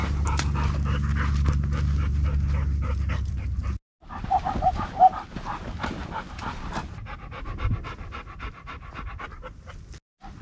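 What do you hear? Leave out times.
A vizsla panting hard and fast as it pulls ahead on a leash.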